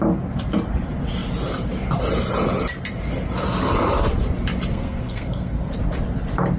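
Chopsticks and spoons clicking against ceramic bowls, with slurping of food and soup from a bowl, loudest about three and a half seconds in.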